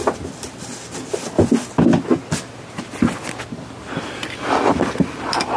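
Hands handling and opening a diecast car's packaging: irregular rustles, clicks and small knocks, with the sharpest knock about one and a half seconds in and another cluster of rustling around four and a half seconds in.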